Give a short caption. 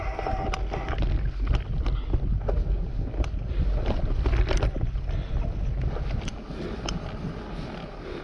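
Mountain bike rolling over a rough gravel and stony trail, with wind buffeting the microphone and frequent knocks and rattles from the bike over the bumps.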